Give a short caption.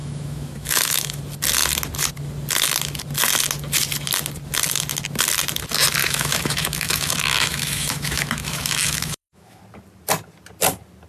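Slime being squeezed, stretched and pressed by hands: dense sticky crackling with many small pops and clicks, changing abruptly a few times.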